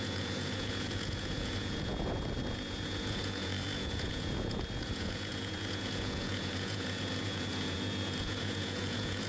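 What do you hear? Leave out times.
A multirotor drone's motors and propellers buzz steadily with a thin high whine.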